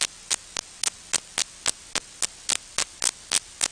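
Playback noise from a blank stretch of videotape: sharp static clicks about four times a second over a low mains hum.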